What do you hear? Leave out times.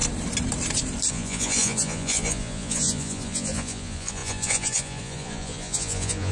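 Ribbed steel rebar clinking and scraping against the steel pipe formers and bearing roller of a homemade rebar bender as it is bent by hand, a run of irregular sharp metallic clicks.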